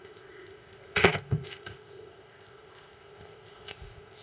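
Hands rubbing seasoning into raw chicken breast on a plate, with soft squishing. About a second in there is a brief clatter of several quick clicks, and a single sharp click comes near the end.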